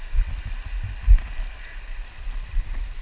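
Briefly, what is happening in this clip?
River water flowing over a shallow riffle and a small weir, a steady rushing hiss with some gurgling.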